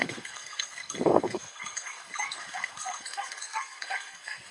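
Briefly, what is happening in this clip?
Animals calling several times.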